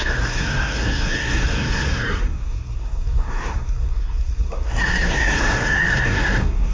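An MN99S RC crawler's electric motor whining as the truck drives through a river, the pitch wavering with the throttle, in two stretches with a quieter gap in between. Running water hisses underneath.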